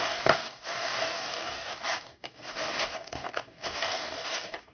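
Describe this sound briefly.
Plastic hand crank and gears of a toy ice-cream maker turning, its scraper grating frozen ice cream off the chilled drum.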